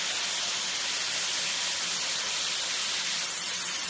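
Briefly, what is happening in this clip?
CNC plasma torch cutting steel plate: the plasma arc and its gas jet give a steady, loud hiss.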